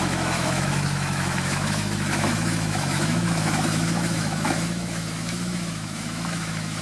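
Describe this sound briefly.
Toyota Land Cruiser 4x4 engine working under load in mud, its pitch rising and falling as the throttle is opened and eased.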